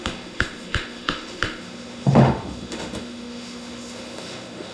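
Liquid silicone mold-maker being poured from its bottle into a glass measuring cup, glugging: five short glugs about three a second, then one louder knock about two seconds in.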